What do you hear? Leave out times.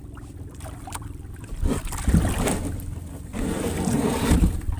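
Water lapping and sloshing against the hull of a small wooden fishing boat, over a faint steady low hum.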